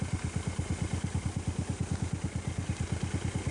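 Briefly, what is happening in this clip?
Vehicle engine idling steadily close to the microphone, an even, fast low chugging that does not change, with a faint high steady whine above it.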